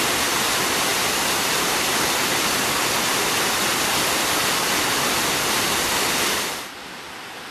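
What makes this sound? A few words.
creek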